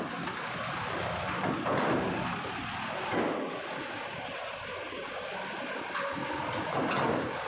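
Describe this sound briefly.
Box trucks driving off a ferry across its steel loading ramp.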